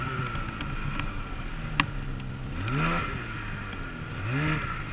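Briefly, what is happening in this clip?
Polaris Axys snowmobile engine revving up and down over and over as the rider works the throttle through deep powder, with a steady high whine underneath and a few sharp ticks.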